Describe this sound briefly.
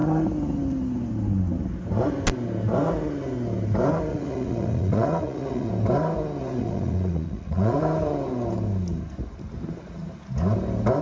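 2018 Jeep Grand Cherokee's 3.6-litre V6 through a Street Demon performance exhaust, idling.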